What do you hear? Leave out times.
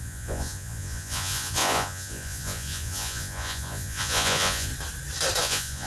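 Sparse kitchen handling noises over a faint steady hum.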